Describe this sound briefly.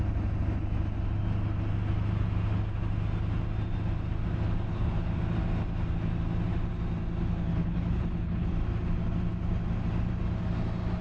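Pickup truck cruising at steady highway speed, heard from inside the cab: an even low engine drone over a haze of tyre and road noise.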